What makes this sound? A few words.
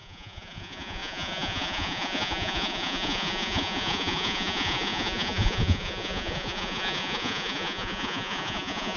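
stream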